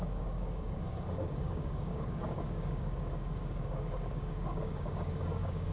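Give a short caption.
Semi truck's diesel engine running steadily under light load as the tractor pulls a flatbed trailer slowly through a yard, a deep even rumble heard inside the cab.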